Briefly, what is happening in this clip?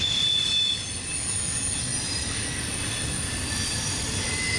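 Intermodal freight train's cars rolling through a curve, the wheels squealing in several overlapping high-pitched tones that come and go over a steady rumble.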